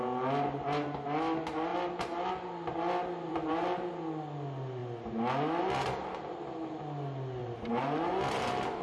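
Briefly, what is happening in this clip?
BMW M4 G82's twin-turbo 3.0-litre inline-six on a full titanium cat-back, valved exhaust, running at idle and revved again and again.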